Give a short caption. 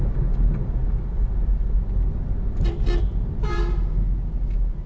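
Steady road and engine rumble heard from inside a car in city traffic.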